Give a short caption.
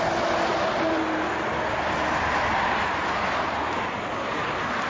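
Road traffic on a main road: cars driving past with tyre and engine noise that swells and fades as each one approaches and goes by. There is a brief high hiss late on.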